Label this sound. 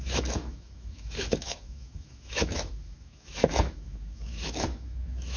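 knife chopping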